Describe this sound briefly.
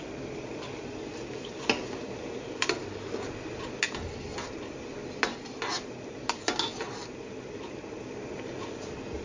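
Metal ladle stirring soup in a stainless steel pot, with scattered clinks of the ladle against the pot, over the steady bubbling of the soup on the boil.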